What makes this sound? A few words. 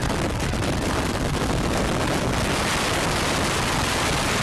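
wind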